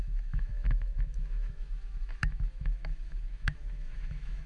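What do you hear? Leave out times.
Wooden horn sled racing downhill: its runners hiss steadily over the snow under a constant low rumble. Frequent sharp knocks and rattles come as the sled jolts over bumps.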